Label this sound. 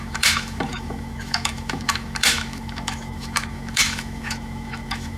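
toy gun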